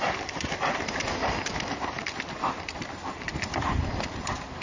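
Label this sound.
horse hooves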